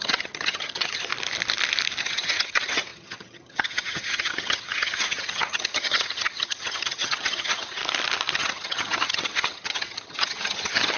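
Packing paper and a small plastic bag being handled and unwrapped by hand: dense crinkling and crackling, easing briefly about three and a half seconds in.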